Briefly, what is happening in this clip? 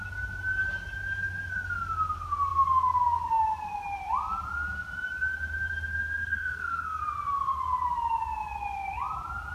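Emergency-vehicle siren wailing.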